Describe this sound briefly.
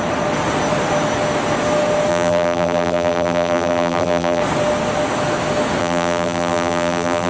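Pull-up diaper production machine running on a trial run: a steady mechanical whir with a constant hum tone.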